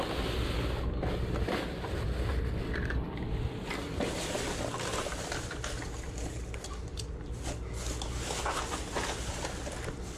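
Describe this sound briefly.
Plastic garbage bags rustling and crinkling as gloved hands rummage through them, with frequent small clicks and clatter of packaged items knocking together, over a steady low hum.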